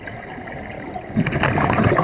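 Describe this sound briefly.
Scuba diver breathing through a regulator underwater.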